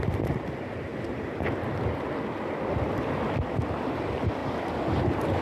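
Fast river water rushing steadily around an inner tube, heard close up, with wind on the microphone and a few short low thumps.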